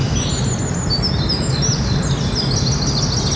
near Allrath, Germany - Springtime birds, faint windgenerators
Birds heard include wren (loudest) chiffchaff and chaffinch.